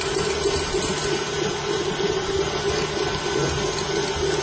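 Electric stand mixer running steadily, its whisk beating egg white and icing sugar into royal icing.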